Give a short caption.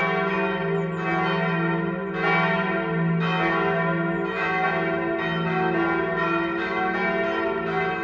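Full peal of the Liebfrauenkirche's church bells, with all the bells swinging together.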